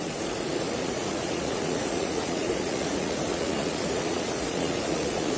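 Fast-flowing shallow river rushing and churning over rocks: a steady, even rush of water from a strong current.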